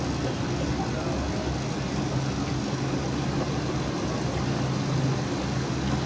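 Steady low mechanical hum over a constant hiss, unchanging throughout.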